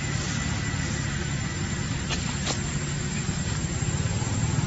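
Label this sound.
engine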